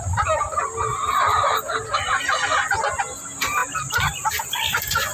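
A flock of chickens clucking and calling in short, irregular calls.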